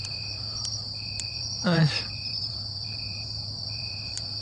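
Night insects: a steady high cricket trill, with a second insect chirping about once a second, over a low steady hum. About two seconds in, a brief sliding vocal sound stands out above them.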